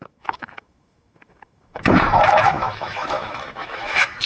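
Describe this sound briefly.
A calico cat scrabbling at and pushing open a fusuma sliding door and clambering into the closet.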